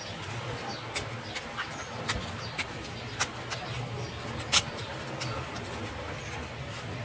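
Plastic back cover of a Vivo Y12s being unclipped by hand: a series of sharp plastic clicks and snaps as the retaining clips let go around the edge, the loudest about four and a half seconds in.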